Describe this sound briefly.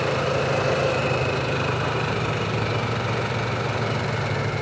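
Harley-Davidson Pan America's V-twin engine running under way on a dirt track.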